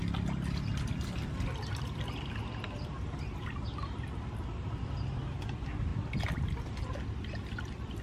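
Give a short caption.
Water sloshing, splashing and dripping in a metal basin as raw oxtail pieces are rubbed and lifted out by hand to wash them.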